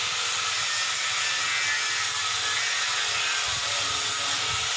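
Handheld electric angle grinder with an abrasive disc running steadily while it is pressed against a steel tubular railing, sanding down the polyester putty spread over the welds.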